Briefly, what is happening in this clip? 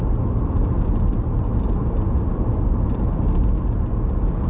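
Steady road and engine rumble inside a moving car's cabin at about 45 to 50 mph.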